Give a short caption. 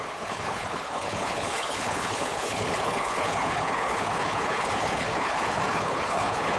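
Indian Railways WAP-7 and WAP-5 electric locomotives sounding their air horns: a few short blasts.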